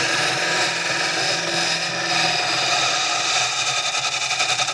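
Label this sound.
wood lathe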